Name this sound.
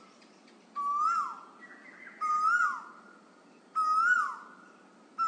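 koel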